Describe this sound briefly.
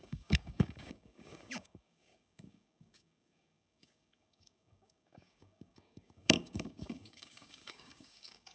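Handling noise from plastic toys and slime containers being picked up and set down on a table.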